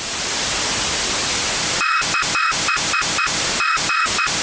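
Television static hiss that fades in quickly. About two seconds in it breaks up into rapid, irregular stutters with a high buzzing tone, like a signal cutting in and out.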